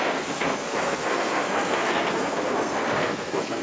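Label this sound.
wind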